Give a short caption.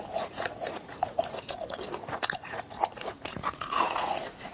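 Close-miked chewing of fried cheese balls.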